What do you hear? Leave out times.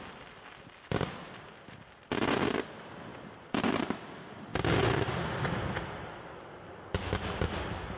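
Daylight fireworks display: a string of aerial shell bursts, a dozen or so loud bangs at uneven intervals, some coming as quick double or triple cracks, each trailing off in a short echo.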